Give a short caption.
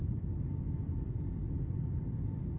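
Steady cabin roar of a Boeing 757-200 on approach, engines and airflow heard from a window seat with the flaps extended. A faint, steady high whine runs through the low rumble.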